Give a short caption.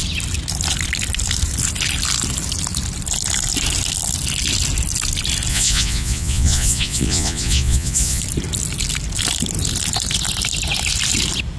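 A stream of water poured over raw lamb pieces held in the hands, splashing and trickling into a wicker basket as the meat is rinsed.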